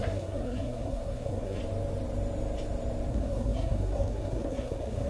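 Steady room hum with several held low tones, and a few faint rustles of paper sheets being leafed through.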